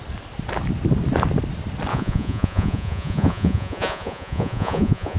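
Footsteps of someone walking from gravel onto a tiled porch and floor, a few sharper steps standing out at uneven spacing, over a low steady rumble.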